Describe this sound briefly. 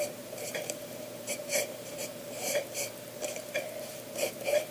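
Pencil sketching on paper: faint scratching in short, irregular strokes.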